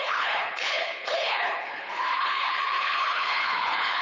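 Cheerleading squad shouting a cheer in unison, ending in a long drawn-out yell in the second half. Two sharp hits cut through about a second in.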